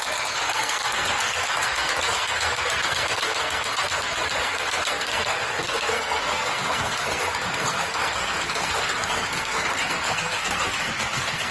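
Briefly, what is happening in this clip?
Model railway train running on the layout track, a model BR 151 electric locomotive hauling a short freight train.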